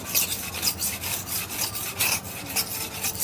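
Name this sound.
knife sharpening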